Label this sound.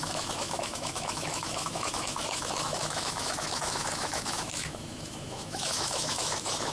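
plastic bottle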